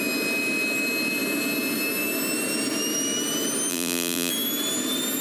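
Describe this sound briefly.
Frank Turbine model jet turbine restarting on a thrust test stand: a steady whine over a rushing hiss.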